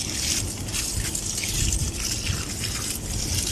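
Water running steadily into the basin around a plant as it is filled during watering.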